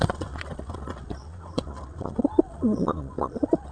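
Domestic pigeons scuffling in a loft: sharp taps in the first couple of seconds, then repeated rolling coos from about halfway in.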